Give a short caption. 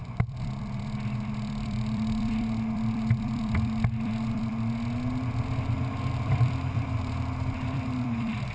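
Off-road vehicle's engine running while driving on a sand track, its revs rising and falling several times.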